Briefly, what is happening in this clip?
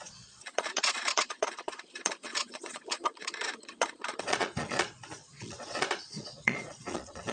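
Stone pestle grinding sambal terasi in a stone mortar (ulekan and cobek): quick, irregular stone-on-stone scraping and knocking as chili, tomato and shrimp paste are crushed.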